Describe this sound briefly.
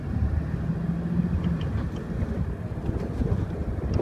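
Mercedes city bus driving, heard from inside.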